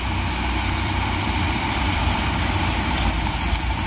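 Mitsubishi Canter HD 125 PS light truck's four-cylinder diesel engine running steadily as the truck approaches, growing slightly louder.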